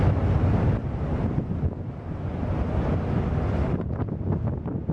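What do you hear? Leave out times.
Wind buffeting the microphone over a steady low rumble from the icebreaker Frej moving through broken sea ice close alongside.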